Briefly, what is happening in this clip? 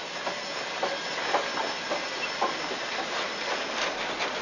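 NZR AB-class steam locomotive passing close.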